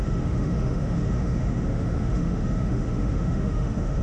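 Helicopter in flight: steady rotor and engine noise, loudest at the low end, with a faint steady high whine above it.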